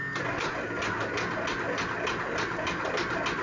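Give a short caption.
The piston engine of a twin-engine light aircraft is being cranked on its electric starter.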